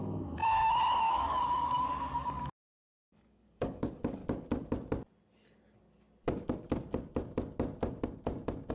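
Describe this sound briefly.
A car engine running.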